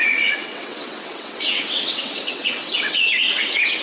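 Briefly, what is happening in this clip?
Birds chirping and singing in busy clusters.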